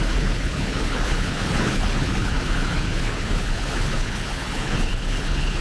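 Heavy rain pouring down steadily, mixed with the noise of city road traffic.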